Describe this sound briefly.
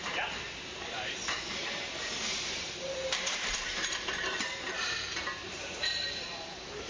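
Metal clinks of loaded barbell plates and power-rack hardware during a heavy barbell squat, with indistinct voices in a busy gym.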